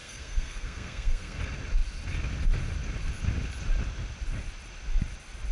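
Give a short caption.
Wind buffeting the microphone in a low rumble.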